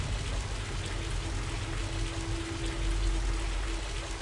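Water running steadily, a rushing, stream-like sound of water flowing and pouring.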